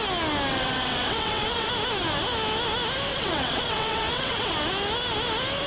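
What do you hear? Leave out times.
Go-kart engine at close range, running hard around a circuit: its pitch climbs steadily on the straights and drops sharply each time it brakes for a corner, several times over. The sound is very loud throughout, close to clipping.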